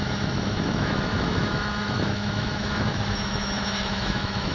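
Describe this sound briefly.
Q450 quadcopter's motors and propellers whining steadily as heard from the camera on board.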